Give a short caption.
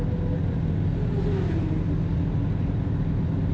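Several sport motorcycles' inline-four engines idling together at a steady level.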